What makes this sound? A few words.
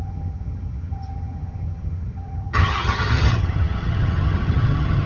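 truck engine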